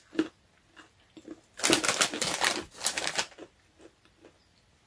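Dry crackling from a packet of hard seasoned pretzel pieces being handled and bitten: a dense burst of crackles about two seconds in, lasting about a second and a half, with scattered faint clicks around it.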